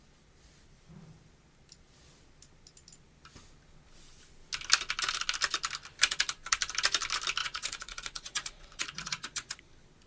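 A run of rapid, sharp clicks like keyboard typing. It comes in sparse taps at first, then turns into a dense flurry from about four and a half seconds in until shortly before the end.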